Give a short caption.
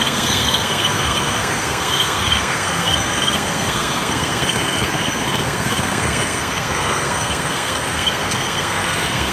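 Forest ambience: a high, steadily pulsing insect chirp, over a low rumble and the footsteps of someone walking along the road.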